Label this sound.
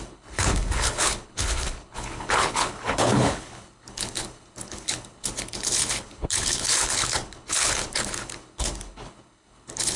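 card pack wrapper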